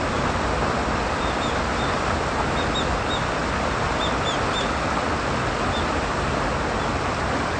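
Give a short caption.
Steady rushing background noise.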